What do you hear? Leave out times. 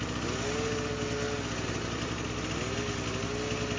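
Snowmobile engine under way.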